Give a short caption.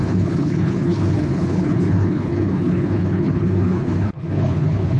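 A steady low hum.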